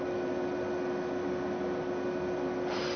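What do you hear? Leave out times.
JR West 115-series electric train pulling out of a station.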